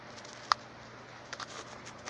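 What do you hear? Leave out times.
Footsteps with scattered clicks and scuffs over a faint steady hiss.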